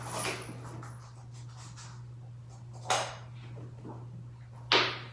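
Kittens playing on a wooden floor among toys: a few light knocks and rustles, the loudest a sharp knock about four and a half seconds in, over a steady low hum.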